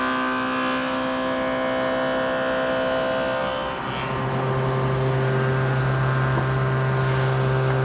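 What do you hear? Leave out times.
Table saw with a stacked dado blade running, hogging a wide dado out of a reclaimed wood beam.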